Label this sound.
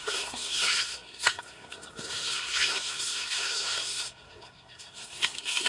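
chopping, water splashing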